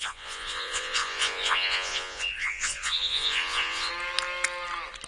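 Cows mooing: a series of long moos of about two seconds each, each rising then falling in pitch, with short sharp clicks scattered throughout.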